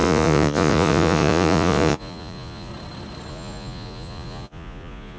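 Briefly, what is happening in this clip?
Loud, steady road-traffic and heavy-vehicle noise.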